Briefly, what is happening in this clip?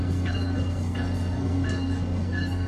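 Amtrak Northeast Regional passenger cars rolling slowly past, with a loud steady low hum.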